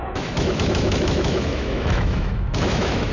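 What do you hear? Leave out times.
Rapid, sustained gunfire from several firearms in a shootout, shot after shot with no let-up.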